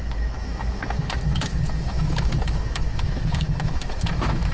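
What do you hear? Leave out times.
Plastic dash bezel being pried and pulled loose by hand: irregular clicks, snaps and knocks of the trim and its retaining clips, with the ignition keys jingling against the column, over a steady low rumble.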